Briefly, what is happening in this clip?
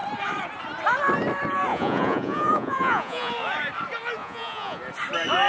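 Several voices of players and touchline spectators shouting and calling out over one another.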